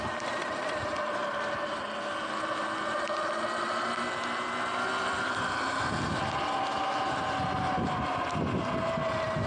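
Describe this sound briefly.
Sur-Ron electric dirt bike under way, its motor and drive whining in pitch that rises and falls with speed, over wind noise on the microphone.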